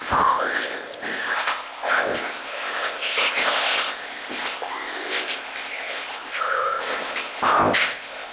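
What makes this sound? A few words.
footsteps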